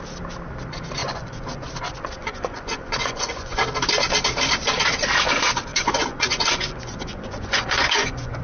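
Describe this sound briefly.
Small metal parts of a Lancer box-type carburetor being handled and scraped as it is taken apart with a screwdriver: scattered clicks, scrapes and light clinks.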